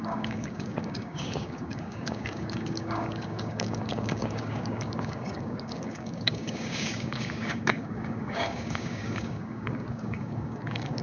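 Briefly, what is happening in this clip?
Small elderly dog licking and chewing soft food from a person's palm: faint, scattered small clicks of mouth sounds over a low steady hum.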